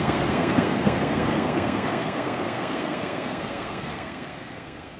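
Sea water rushing past a moving tour boat, with wind on the microphone. It is a steady rushing noise that grows fainter over the second half.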